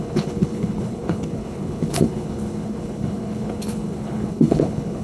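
Sealed, shrink-wrapped LP record jackets being handled and swapped: a few soft taps and rustles, a knock about one and a half seconds in, and two sharp knocks close together near the end as an album is set in place. A faint steady hum underneath.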